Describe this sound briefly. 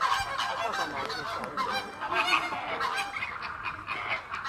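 A flock of flamingos calling all at once: a noisy, unbroken chorus of overlapping honking calls.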